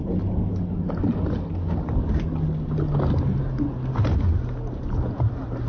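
Boat engines idling with a steady low hum, with scattered light knocks and clicks over it.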